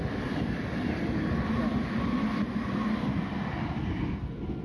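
Red Meitetsu electric train passing close by, its wheels rumbling on the rails with a faint high steady tone over the rumble, dying away about three and a half to four and a half seconds in.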